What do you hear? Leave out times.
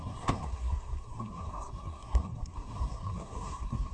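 Small sailing dinghy under way: wind buffeting the microphone in a steady low rumble, with water splashing and gurgling along the hull and a couple of sharp knocks.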